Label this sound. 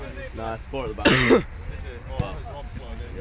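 cough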